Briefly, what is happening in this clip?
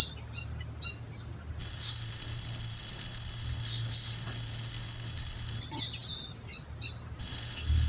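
Steady high-pitched drone of insects, unbroken throughout.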